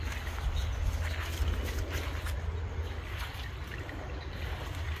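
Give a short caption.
Rainwater trickling and dripping after heavy rain, as a steady even wash of sound, with scattered footsteps on the wet grassy track and a low rumble on the microphone.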